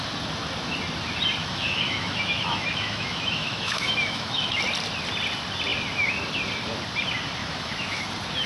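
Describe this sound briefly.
Many short, high bird chirps and peeps over steady outdoor background noise.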